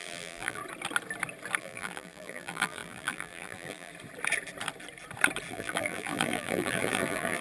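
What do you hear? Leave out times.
Underwater sound of scuba breathing.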